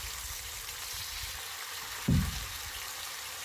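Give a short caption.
Bacon sizzling in a hinged square frying pan on a portable gas stove.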